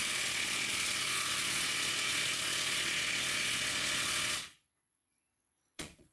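Makita 40V XGT high-torque impact wrench hammering steadily under heavy load, driving a 5/8-by-8-inch (16 by 200 mm) screw into timber with no pilot hole, and only just managing it. The hammering stops abruptly a little under four and a half seconds in, and a single sharp knock follows about a second later.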